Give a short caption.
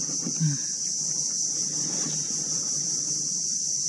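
Steady, high-pitched chorus of insects, unbroken throughout.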